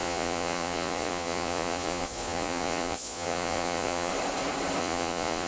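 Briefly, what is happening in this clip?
Motor-driven bolt-making machinery running with a loud, steady mechanical noise.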